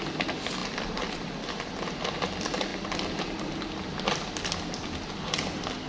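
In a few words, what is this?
bandage wrapper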